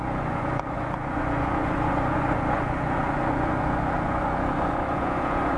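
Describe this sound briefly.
Yamaha MT15's single-cylinder engine running steadily as the motorcycle rides along a rough track.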